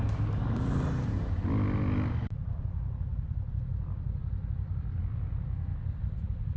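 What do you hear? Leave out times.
Motor vehicle engine running, a steady low rumble.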